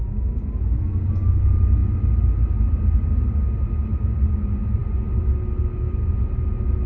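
MAN Lion's City bus's diesel engine running just after start, heard from the driver's seat: its speed rises over the first second or two and then holds, a steady low rumble with a steady whine above it.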